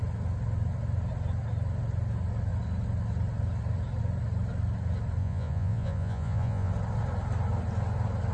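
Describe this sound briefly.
Christmas tree processing machine running steadily.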